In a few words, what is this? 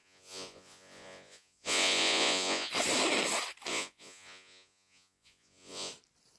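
nose blowing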